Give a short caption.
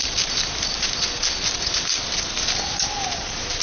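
A peccary's footsteps crackling and rustling in dry leaf litter as it forages.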